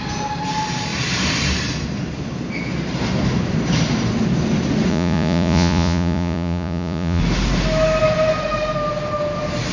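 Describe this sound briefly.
Freight train of pocket wagons loaded with semi-trailers rolling steadily past: a continuous low rumble with wheel clatter, broken several times by short high squeals from the wheels.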